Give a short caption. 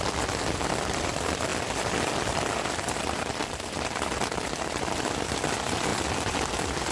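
Heavy rain falling on the fabric of a tent, heard from inside as a steady, dense patter, with a low rumble swelling now and then underneath.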